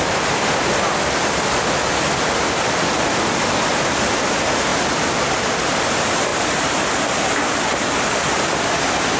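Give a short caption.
Steady rush of water cascading down the walls of the 9/11 Memorial reflecting pool and into its square central void.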